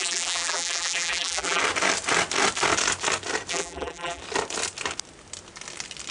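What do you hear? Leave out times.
Sliced mushrooms and onion sizzling steadily in an oiled frying pan. After a short break with a clink, bacon strips sizzle more loudly in a rectangular egg pan.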